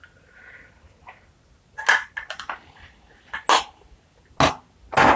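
Makeup items being handled: about five sharp clicks and taps, like cases and caps knocked together and set down on a hard surface, with faint rustling between them; the loudest come in the second half.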